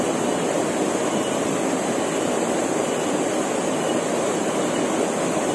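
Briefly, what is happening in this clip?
Small waterfall pouring into a rock pool: a steady, unbroken rush of falling water. Cicadas drone steadily at a high pitch above it.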